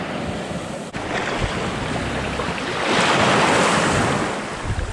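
Calm shallow sea water lapping, with wind on the microphone. The sound swells louder for a second or so about three seconds in.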